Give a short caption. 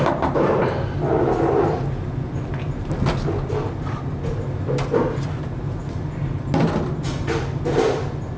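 Steel steaming trays and slabs of steamed rice cake knocking and clanking on a stainless-steel work table, a string of sharp knocks over a steady low machine hum.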